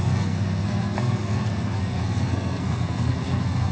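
Several folkrace cars' engines running together on the starting grid, a steady low rumble as they wait for the start.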